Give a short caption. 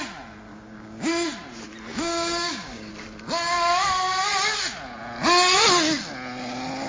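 A 1/8-scale nitro RC truggy's small two-stroke glow engine revving up and down over and over as it is driven, its pitch rising and falling with the throttle.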